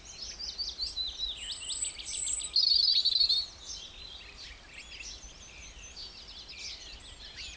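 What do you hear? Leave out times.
Garden birds singing and calling: a run of high chirps, twitters and trills.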